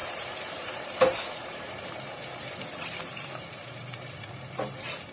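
Rice frying in oil and ghee sizzles as hot water is poured into the pot. The sizzle fades steadily and dies away near the end, with a single knock about a second in.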